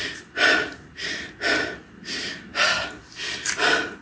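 A man breathing hard through the mouth, short audible breaths roughly one a second: catching his breath after a round of sit-ups.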